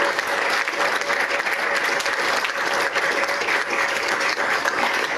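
Audience applauding steadily: a roomful of people clapping.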